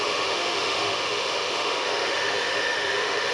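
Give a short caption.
Nilfisk GM80 canister vacuum cleaner running steadily, with a full dust bag, its motor giving a constant whine over the rush of air.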